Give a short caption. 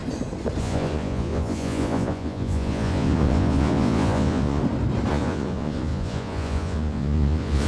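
Double-stack intermodal freight train rolling past close by: a steady loud rumble of steel wheels on rail, with repeated clicks as the wheels cross the rail joints.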